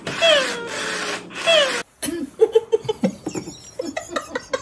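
A cat meowing twice, each meow a long call that falls in pitch. After a sudden break there is a rapid string of short clicks and knocks.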